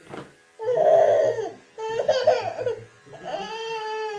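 A baby's high-pitched vocalizing: three drawn-out squeals of about a second each, the first one rough.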